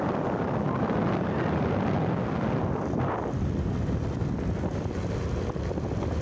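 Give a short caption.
Wind rushing over the microphone of a moving vehicle, a steady rush with a low rumble of road and running noise underneath.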